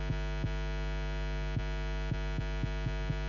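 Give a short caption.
Steady electrical mains hum from the venue's sound system.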